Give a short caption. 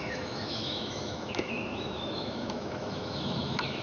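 Forest ambience: scattered bird chirps over a low, steady background rustle, with a few isolated sharp clicks.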